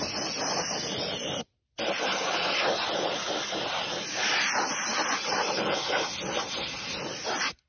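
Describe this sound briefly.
Handheld gravity-feed soda blaster shooting regular baking soda on compressed air against a steel wheel: a loud, steady hiss.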